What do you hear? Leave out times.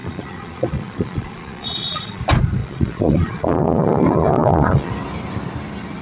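Steady running noise in the cabin of a Maruti Suzuki WagonR with the engine on and the air conditioning running after an AC refrigerant gas recharge.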